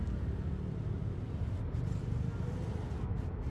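Steady low rumble of engine and road noise from a moving vehicle, heard from on board.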